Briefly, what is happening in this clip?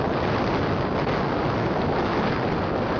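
Wind noise buffeting the microphone of a camera moving fast downhill on an open road.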